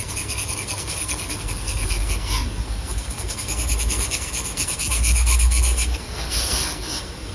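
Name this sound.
pencil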